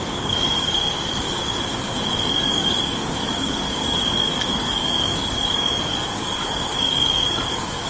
Soundscapes > Urban
July 27 2025 morning sounds of my garden recorded by Olympus WS852 stereo dictaphone.